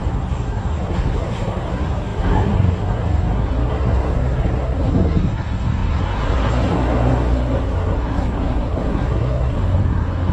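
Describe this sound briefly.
Honda scooter's small single-cylinder engine running at low riding speed, with steady road and traffic noise.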